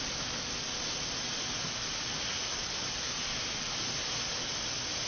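Chicken drumsticks sizzling in hot frying oil: a loud, steady hiss.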